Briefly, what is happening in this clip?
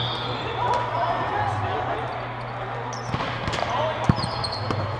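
Volleyball game sounds: the ball smacked off players' hands and arms a number of times, with players calling out. A steady low hum runs underneath.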